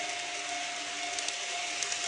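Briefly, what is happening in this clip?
Model electric trains running on track: a steady hiss of wheels and gearing with a steady motor whine.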